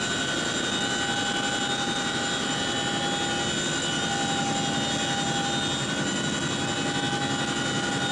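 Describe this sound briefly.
Boeing CH-47 Chinook tandem-rotor helicopter heard from inside its cabin with the rear ramp open: a loud, steady roar of its twin turboshaft engines and rotor drive, with several high whining tones held constant over it.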